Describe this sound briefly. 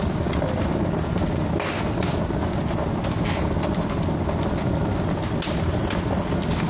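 Wood logs burning in an open fireplace: irregular sharp crackles and pops over a steady low sound of the flames.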